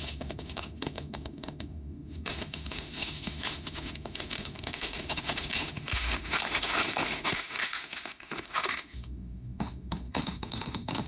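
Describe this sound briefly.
Plastic blind-bag packaging crinkling and tearing, with sharp clicks and taps of long fingernails on a hard plastic toy ball.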